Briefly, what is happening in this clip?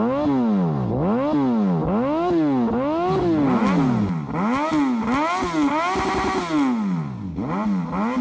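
Suzuki GSX-S1000's inline-four engine revved while standing still, breathing through a full aftermarket exhaust system with a Black Knight muffler.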